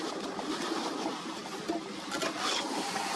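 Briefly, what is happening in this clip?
Camera handling noise while tracking a bird in flight: a steady low hum under scattered sharp clicks and taps.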